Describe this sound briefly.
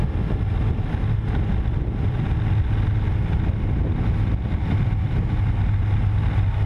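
Suzuki 750 Katana's inline-four engine running steadily at road speed, under heavy wind noise buffeting the microphone.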